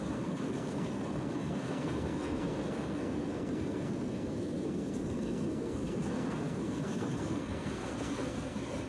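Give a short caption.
Freight train of empty tank cars rolling past close by: a steady rumble and clatter of wheels on rail.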